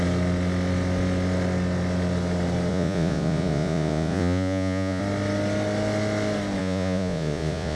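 Arctic Cat side-by-side UTV's engine running under way over a steady rushing noise; its pitch rises about halfway through, holds for a couple of seconds, then drops back near the end.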